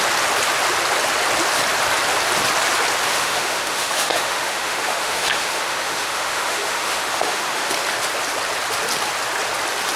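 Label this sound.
creek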